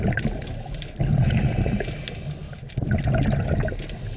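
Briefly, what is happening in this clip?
Scuba diver breathing through a regulator underwater.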